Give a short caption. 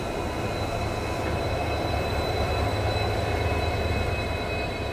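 Two trains passing each other on a single-line diesel route: a steady low rumble of diesel locomotives and wheels on the rails, with a thin, steady high squeal over it.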